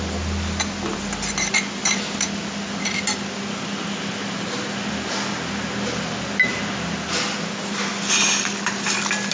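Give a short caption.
Steel kitchen utensils clinking and scraping: a spoon and a small steel cup knocking against a steel jar as spices and dal are tipped in.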